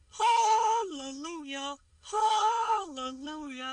Speech > Solo speech
When something amazing happens to you, whether it be a stroke of luck or an absolutely awesome idea.